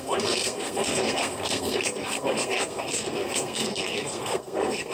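Ballpoint pen scratching on paper as a small plastic gear is turned round inside the toothed ring of a plastic spirograph ruler: a dense, irregular run of short scratches and rubbing clicks.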